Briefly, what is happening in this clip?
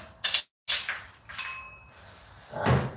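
Metal hand tools clanking: a few sharp clinks that ring briefly.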